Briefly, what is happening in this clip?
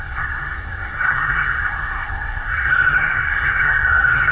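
Arena crowd cheering and screaming, with many high voices overlapping.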